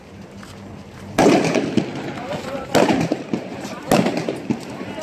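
Three loud, sharp blasts about a second or so apart, each followed by a short echo, heard during a street clash.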